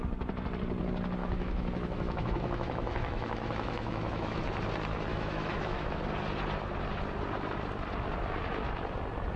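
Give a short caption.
Bell UH-1 Huey helicopter flying over: the rhythmic beat of its two-blade main rotor and the run of its turbine engine, loud as it passes close overhead.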